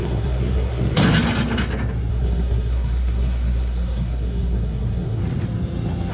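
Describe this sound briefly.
Hydraulic excavator digging a trench in clay.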